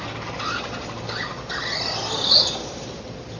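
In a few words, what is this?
RC truck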